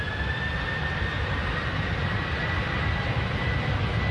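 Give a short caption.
Boeing 737-800's CFM56-7B jet engines spooling up to takeoff thrust.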